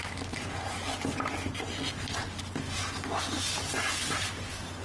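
Paper rustling and crackling faintly as it is folded and creased by hand against a table, with scattered small clicks and taps.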